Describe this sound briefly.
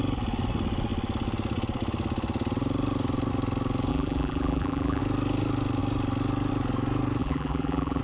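Husqvarna FE350 enduro bike's single-cylinder four-stroke engine running on the move, its pitch dropping and rising a few times as the rider works the throttle and gears.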